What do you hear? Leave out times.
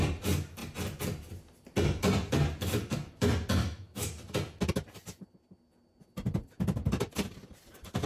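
Drywall being cut by hand to open a hole for an electrical box: bursts of quick strokes and knocks.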